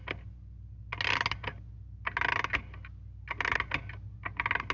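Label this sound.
mechanism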